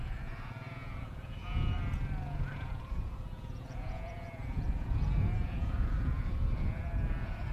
Otterburn Artillery Range
Shepherds herding their flock along side the entrance gate to Otterburn Camp.